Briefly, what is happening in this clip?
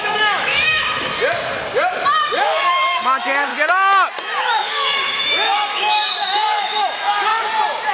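Many voices shouting and cheering over one another in an echoing gym, with thuds and sneaker squeaks on the wrestling mat.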